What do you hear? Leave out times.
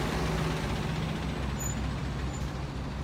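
Heavy trucks running on the road, a steady low engine rumble.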